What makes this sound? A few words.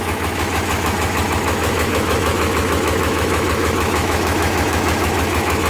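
tractor engine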